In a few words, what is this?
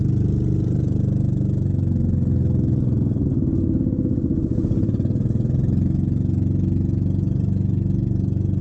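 boat engine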